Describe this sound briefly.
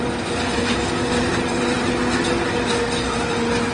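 Tractor-drawn single-row forage harvester chopping standing corn for silage: the tractor engine pulls under steady load while the cutting drum and blower run, a constant hum of a few steady tones over a dense rushing noise.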